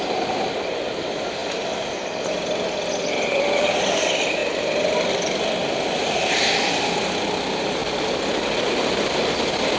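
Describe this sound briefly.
Go-kart engine running continuously, heard from on board, its pitch rising and falling with throttle through the corners and straights.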